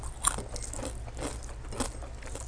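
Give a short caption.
Close-miked chewing of rice and coconut-stewed mackerel eaten by hand: irregular wet mouth clicks and chewing noises, over a steady low hum.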